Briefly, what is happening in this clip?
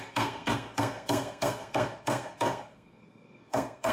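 A hammer striking the galvanized-metal seat strainer on a saddle tree, tacking it down: three light taps.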